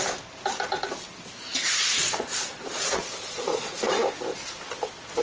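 Handling noise as a Traxxas UDR RC truck is picked up off a table and moved around: scattered light taps and clicks, with a longer rustle about one and a half seconds in.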